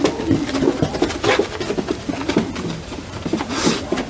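A dog searching for a scent: faint quick sniffs and soft patter of its paws on carpet, with small clicks as it moves about.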